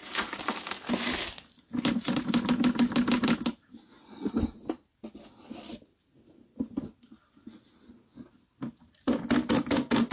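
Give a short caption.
Shark Navigator upright vacuum running with a steady whine.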